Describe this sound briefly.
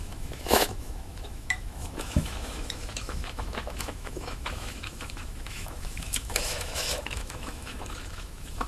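Close-up eating of dumpling rice cake soup: soft chewing and small clicks of wooden chopsticks and spoon.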